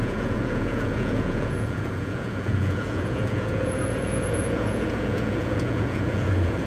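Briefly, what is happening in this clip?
Bus engine and road noise heard from inside the cab while driving, a steady low rumble that swells slightly now and then.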